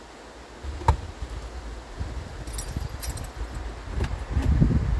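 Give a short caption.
Wind outdoors: gusts buffeting the microphone.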